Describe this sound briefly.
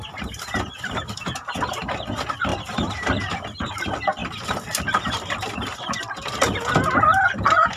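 Backyard chickens clucking continuously while being fed.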